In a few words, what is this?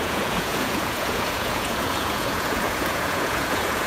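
ambience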